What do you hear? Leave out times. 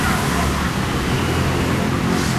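Street ambience.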